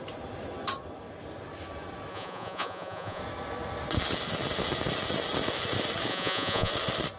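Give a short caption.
A few sharp metal clicks and knocks as steel tube is handled on a steel welding table.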